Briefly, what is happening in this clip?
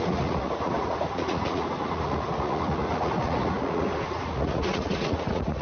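Passenger express train running, heard from an open coach doorway: wheels clacking over rail joints.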